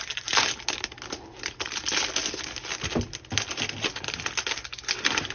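Clear plastic wrapper on a pack of football trading cards crinkling as it is peeled off by hand: an irregular run of crackles that stops shortly before the end.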